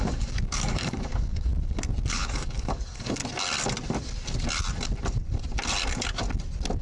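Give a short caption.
Irregular metallic clicks and clinks of a wrench working a 10 mm nut off a bumper-mount bolt inside a car's wheel arch, over a steady low rumble.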